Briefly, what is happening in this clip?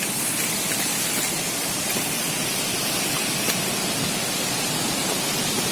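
Mountain waterfall rushing over boulders.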